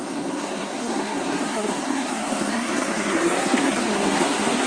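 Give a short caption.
Stream water rushing over flat rock above Dainthlen Falls, where it gathers before pouring over the edge.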